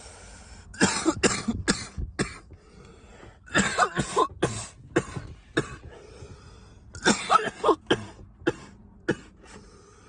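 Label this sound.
cough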